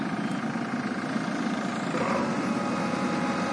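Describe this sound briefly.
JCB 3DX backhoe loader's diesel engine running steadily.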